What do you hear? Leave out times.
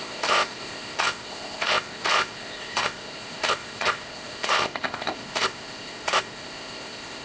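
Camera shutters clicking at irregular intervals.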